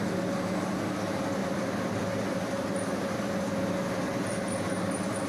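Fabric-dyeing jigger machine running: a steady mechanical drone with a continuous hum as the cloth winds from roller to roller through the dye bath.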